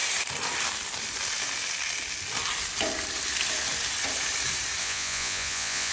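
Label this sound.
steak sizzling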